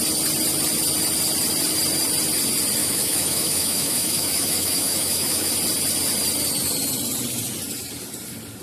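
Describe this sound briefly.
Tissue-paper rewinding machine winding a log of toilet or kitchen-towel paper.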